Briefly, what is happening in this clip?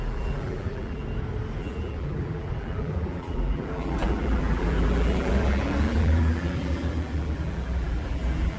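Street traffic: a steady low rumble of engines and tyres.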